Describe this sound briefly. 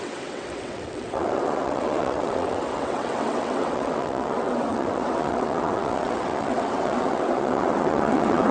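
Steady wash of surf and wind.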